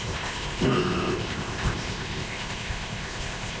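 A pause in a man's talk: steady low background hiss and hum from the recording, with a brief faint hesitation sound in his voice about a second in.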